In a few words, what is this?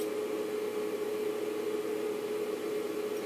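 machine hum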